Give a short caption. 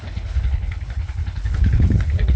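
Wind buffeting the microphone: a low, uneven rumble that swells and fades, with a few faint ticks.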